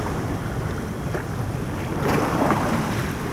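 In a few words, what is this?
wind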